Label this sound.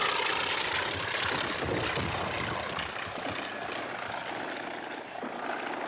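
propeller aircraft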